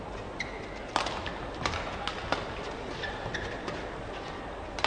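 Badminton rackets striking the shuttlecock in a doubles rally: a few sharp cracks, the loudest near the end. Short squeaks of shoes on the court in between, over steady hall ambience.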